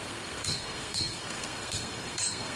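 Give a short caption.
Hand hammer forging red-hot rasp steel on an anvil: sharp blows, each with a bright metallic ring.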